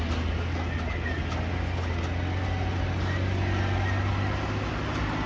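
Unimog's engine running steadily under load as the truck climbs a steep, rutted dirt hill track: a steady, deep drone.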